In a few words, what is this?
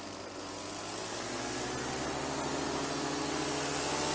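paramotor engine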